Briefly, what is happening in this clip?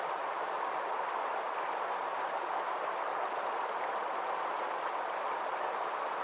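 Mountain stream rushing over rock ledges and small cascades: a steady, unbroken rush of water.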